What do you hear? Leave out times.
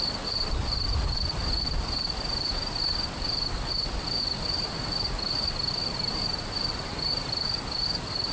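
A cricket chirping steadily in a quick, even pulsing rhythm over the soft, steady rush of a shallow river running over stones.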